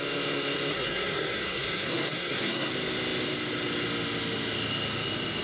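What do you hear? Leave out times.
Grid of classic racing motorcycles idling and being revved, led by the onboard Harris Yamaha's own engine.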